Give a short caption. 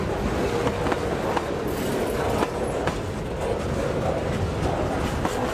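Pan Am Railways freight train rolling past with a steady rumble, its wheels clacking over rail joints at irregular intervals.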